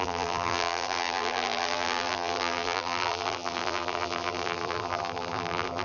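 Two Super Sedan drag-racing cars launching off the start line and accelerating away down the strip. Their engines climb steadily in pitch after about a second, with a break partway through.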